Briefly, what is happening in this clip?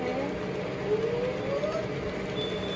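Toy electric trains running on a layout: a steady whir and rumble of their motors and wheels on the track.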